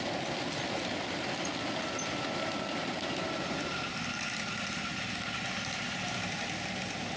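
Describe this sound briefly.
Ride-on miniature railway trains rolling past on the track.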